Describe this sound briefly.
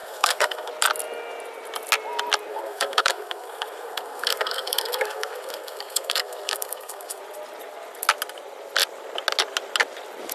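Irregular sharp clicks and metallic clinks, about a dozen of them, from hand tools and wire ends being handled during inverter wiring work.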